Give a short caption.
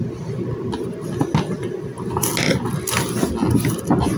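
Plastic side trim cover of a car seat being unscrewed with a Phillips screwdriver and worked loose by hand. It is heard as scattered clicks and knocks with a few louder scrapes of plastic over a steady low background.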